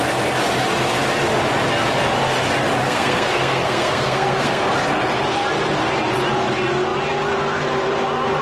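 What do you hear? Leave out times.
Several dirt-track modified race cars' V8 engines running hard around the oval, a steady drone of overlapping engines whose pitch rises and falls as cars pass through the turns.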